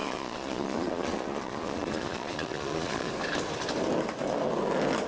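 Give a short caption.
Steady rolling rumble of suitcase wheels on a tiled station floor, with footsteps.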